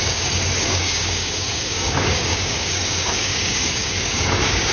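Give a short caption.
Pacific-type steam locomotives 824 and 850 pulling slowly past.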